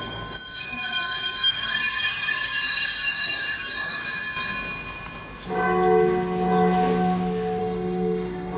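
Altar bells ringing with many high, clear tones that die away over a few seconds, as rung by kneeling servers during the Eucharistic prayer of the Mass. Just past halfway a steady held organ chord sets in.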